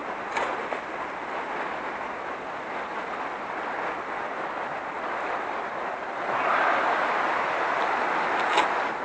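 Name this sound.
river water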